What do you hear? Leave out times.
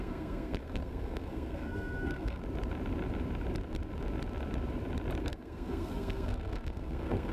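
A car driving on a snow-covered road, heard from inside: a steady rumble of engine and tyres rolling through snow and slush.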